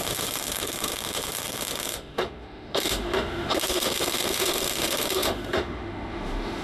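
MIG welder arc crackling as steel grate bars are welded. There are two welds of about two seconds each, with a few short blips between them, and then the arc stops.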